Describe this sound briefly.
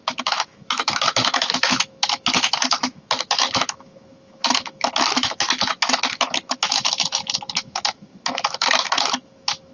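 Typing on a computer keyboard in quick runs of keystrokes, with short pauses between runs, over a faint steady hum.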